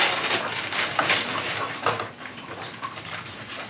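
Dry bihon rice-noodle blocks crackling and snapping as they are broken up by hand, mixed with the crinkle of plastic noodle packets being emptied. Denser and louder in the first two seconds, then lighter.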